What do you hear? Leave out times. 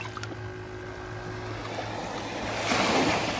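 Small waves lapping on a sandy shore with wind buffeting the microphone.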